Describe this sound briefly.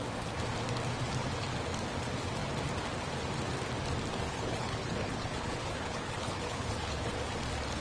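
Steady ice rain falling, an even patter of fine drops with a low rumble underneath.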